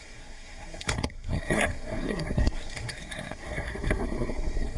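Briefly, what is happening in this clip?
Water sloshing and splashing in shallow water, with a few sharp knocks and louder splashes along the way.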